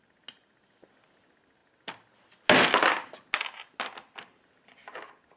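Red soft-faced mallet striking the spine of a knife held on a wooden block, chopping lead into cut shot: a faint click about half a second in, then a run of sharp knocks and clatters from about two seconds in, the loudest a longer rattling burst about two and a half seconds in.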